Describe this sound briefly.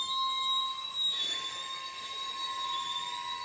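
Steel wheels of freight hopper cars squealing as they roll slowly around a curve: a steady high-pitched squeal in several tones that waver slightly in pitch, over the rumble of the cars.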